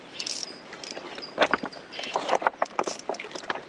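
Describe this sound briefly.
A hooked American shad being reeled in and landed on a rocky bank.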